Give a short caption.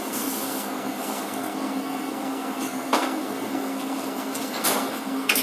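Dishes and utensils clinking and knocking as they are handled at a kitchen counter.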